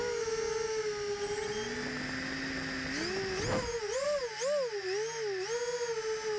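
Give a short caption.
Small quadcopter's electric motors and propellers whining at a steady pitch.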